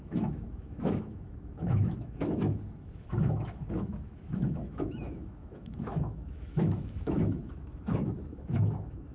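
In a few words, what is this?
boat hull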